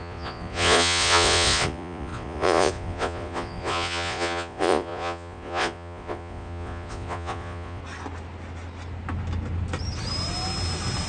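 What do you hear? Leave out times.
Drill backing out Torx screws from a stainless steel dishwasher in three short bursts, each rising in pitch as the motor spins up. Metal clicks and knocks come between the bursts.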